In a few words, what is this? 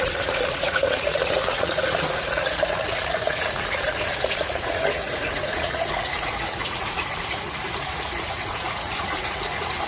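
siphon drain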